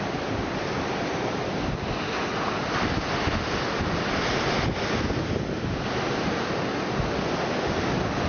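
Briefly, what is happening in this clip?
Ocean surf breaking and washing in, a steady rushing noise, with wind buffeting the microphone in low thuds.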